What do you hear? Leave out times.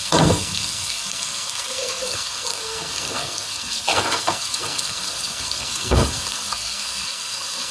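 Sliced onions sizzling as they fry in a stainless steel pot, with a wooden spoon knocking and scraping against the pot as they are stirred.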